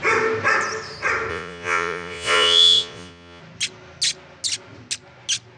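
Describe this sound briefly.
Beagle puppy yapping: four short high barks in quick succession, the last rising into a squeal.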